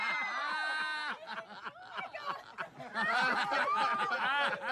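A high-pitched scream trailing off, then a person laughing in quick repeated 'ha' pulses from about three seconds in.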